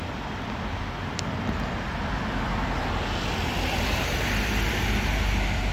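Low rumble of an approaching train on the main line, growing steadily louder, with a rising hiss joining it about three and a half seconds in.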